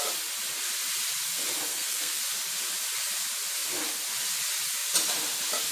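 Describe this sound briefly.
Cubes of skinless pork belly sizzling in hot oil in a wok, stirred with a metal wok spatula.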